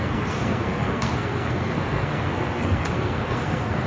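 Computer keyboard keys clicking, a sharp click about a second in and a fainter one near the end, over low steady room noise.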